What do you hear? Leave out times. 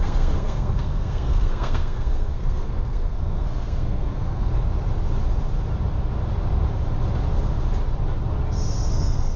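Bus in motion heard from inside the cabin: a steady low rumble of engine and road noise.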